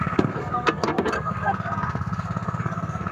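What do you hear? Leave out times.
A small fishing boat's engine running steadily, a low rumble with a thin steady whine.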